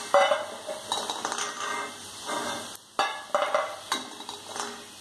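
Perforated metal skimmer scraping and knocking against a metal kadai as fried cheeda balls are scooped out of hot oil, several times, over the faint sizzle of the frying oil.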